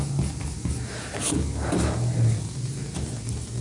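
Plastic eraser rubbing out pencil marks on a Hobonichi Weeks planner page: faint rubbing, with two brief louder strokes near the middle.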